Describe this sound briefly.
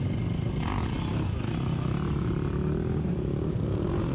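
Motorcycle engines running and revving during stunt riding, the pitch rising now and then as the throttle opens, with voices mixed in.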